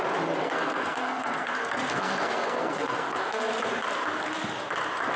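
Table tennis balls clicking in quick succession: struck by rubber-faced bats and bouncing on the table in multiball practice, with balls fed one after another from a box.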